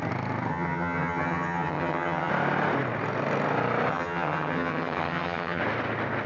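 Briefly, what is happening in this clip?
Kawasaki ER-6n's parallel-twin engine heard from on board the bike as it is ridden. Its revs rise and fall several times as the rider accelerates and eases off, over steady wind and road noise.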